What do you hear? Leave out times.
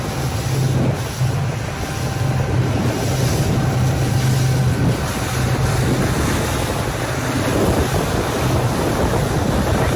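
Power boat engine running at speed, a steady low engine tone under loud wind buffeting on the microphone and rushing water from the wake.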